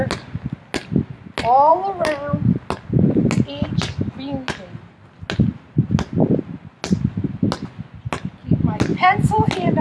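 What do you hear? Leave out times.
Basketball being dribbled on asphalt.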